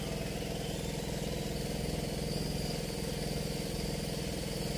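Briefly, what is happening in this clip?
An engine running steadily.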